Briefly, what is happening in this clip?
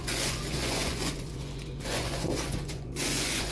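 Thin plastic carrier bags rustling and crinkling in irregular bursts as trays of minced meat are handled and unwrapped, with a steady low hum underneath.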